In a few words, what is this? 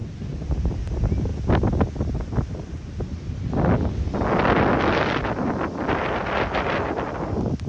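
wind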